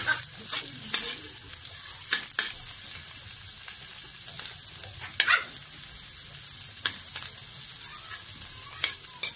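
Chopped onion sizzling in hot pork lard in a metal wok, with a steady frying hiss. A slotted metal spatula scrapes and clicks against the pan every second or two as it is stirred.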